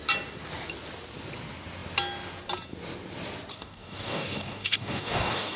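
Metal cookware and utensils clinking: several sharp knocks, one ringing briefly a little over two seconds in and the loudest near the end, with soft scraping and rustling in between.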